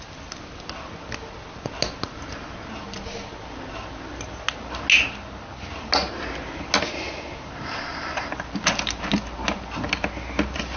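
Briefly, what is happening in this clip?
Plastic Lego bricks clicking and clattering as they are picked up from a pile, handled and pressed together.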